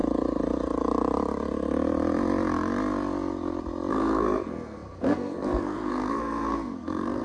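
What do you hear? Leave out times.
Dirt bike engine running and being ridden, heard from on the bike, its pitch rising and falling as the throttle is opened and closed.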